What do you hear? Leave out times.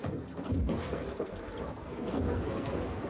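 Wind buffeting the microphone.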